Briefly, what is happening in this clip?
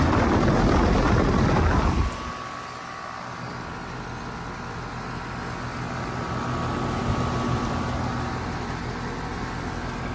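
Bryant outdoor air-conditioner or heat-pump condensing unit running.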